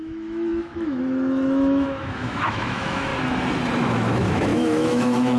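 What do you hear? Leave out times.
BMW E36 320i rally car's straight-six engine revving hard. Its pitch climbs through each gear and drops at every upshift, heard over three separate passes.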